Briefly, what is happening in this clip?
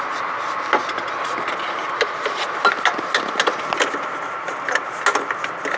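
Scattered light clicks and knocks of a strap wrench and hands bumping against radiator hoses and the plastic fan shroud while reaching into an engine bay, over a steady faint background hum.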